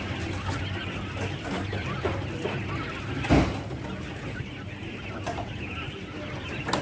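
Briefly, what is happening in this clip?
A cage of young Japanese quail keeping up a continuous chorus of small calls and chirps, broken by a few sharp knocks.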